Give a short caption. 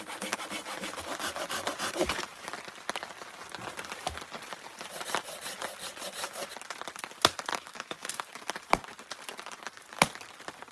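Hatchet splitting firewood.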